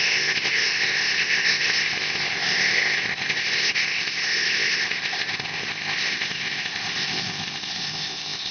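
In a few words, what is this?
rotary tool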